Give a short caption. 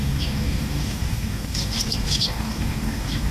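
Small birds chirping in scattered short calls over a steady low background rumble.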